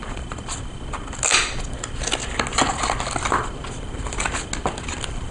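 A small cardboard box and paper packaging being handled and opened by hand: a sharp click about one and a half seconds in, then light rustling and scattered clicks.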